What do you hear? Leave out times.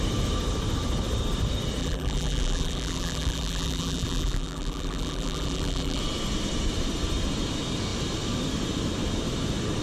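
Helicopter's turbine engine running at ground idle just after landing, a steady high whine over a rushing noise.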